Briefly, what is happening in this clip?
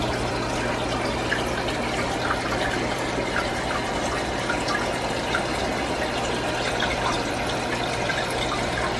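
Home fish aquarium's water circulating steadily: trickling and splashing with small scattered drips, over a low steady hum.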